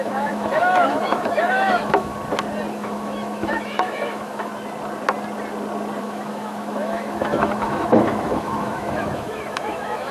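Soccer game sounds: shouts from players and spectators, mostly in the first half, and several sharp thuds of a soccer ball being kicked, the loudest a little past seven and a half seconds in. A steady low hum runs underneath.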